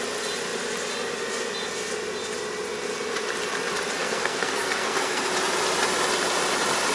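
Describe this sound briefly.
Kubota ER470 combine harvester running as it cuts rice.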